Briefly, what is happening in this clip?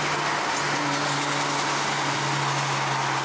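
Honda City's 1.5-litre i-VTEC four-cylinder engine pulling under load, heard from inside the cabin over road noise.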